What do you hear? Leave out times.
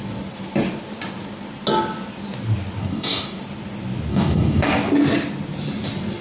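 Metal utensils knocking and clinking against a metal cooking pot in scattered sharp strikes.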